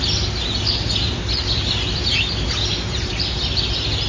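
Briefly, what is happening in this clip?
Outdoor chorus of birds chirping, a dense run of quick high chirps that carries on throughout, over a low steady background rumble.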